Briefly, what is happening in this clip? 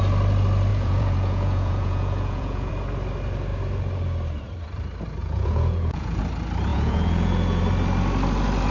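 JCB backhoe loader's diesel engine running under work, its pitch rising and falling as the machine pushes and levels soil.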